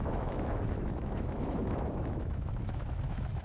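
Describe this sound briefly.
Strong winter sea wind buffeting the microphone: a heavy, steady low rumble that swells and eases slightly with the gusts.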